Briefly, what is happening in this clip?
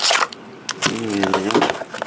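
Foil football card packs and clear plastic wrapping being torn open and crumpled by hand, in irregular sharp crinkles and rustles.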